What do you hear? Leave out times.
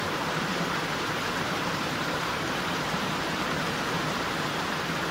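Mountain stream flowing, a steady even rush of water.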